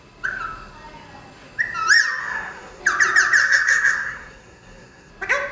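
Alexandrine parakeets calling: a few short separate calls, and about three seconds in a rapid chattering run of about ten notes lasting about a second and a half.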